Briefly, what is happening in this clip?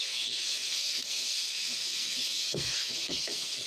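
Steady high-pitched insect drone with scattered bird chirps.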